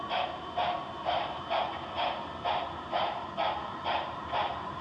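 Paragon 4 sound decoder in an HO-scale I-5 Hudson steam locomotive model playing steady steam exhaust chuffs, about two a second, as the model runs slowly along the track.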